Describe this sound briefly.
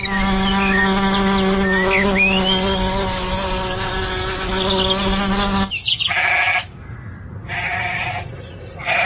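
A run of animal calls.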